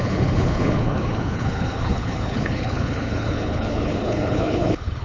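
Honda CB300R's single-cylinder engine running steadily at road speed, mixed with heavy wind rush on a helmet-mounted visor camera. The rush drops away abruptly near the end.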